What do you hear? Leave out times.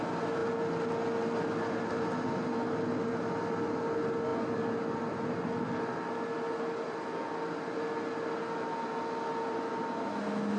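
A car ferry's engines and machinery humming steadily on deck, several steady tones over a low rumble and wind noise.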